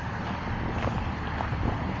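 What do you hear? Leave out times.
Steady hum of road traffic, a continuous low rumble with no single vehicle standing out.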